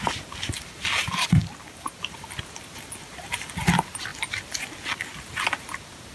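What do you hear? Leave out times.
Young Hamiltonstövare dog biting and chewing a half-eaten apple, with scattered faint crunches and wet mouth clicks.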